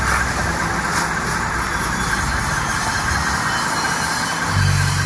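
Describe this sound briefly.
City street traffic recording: a low engine rumble of passing vehicles, layered into a free improvisation.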